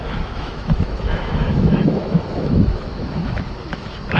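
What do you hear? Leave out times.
Wind on the microphone over the steady rumble of a bicycle's tyres rolling on a paved trail, with a few short clicks and knocks along the way.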